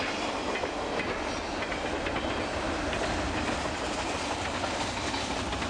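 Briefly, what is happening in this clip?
Double-stack container well cars of a freight train rolling past, steel wheels clattering over rail joints with a continuous rumble.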